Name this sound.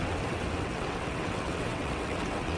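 rain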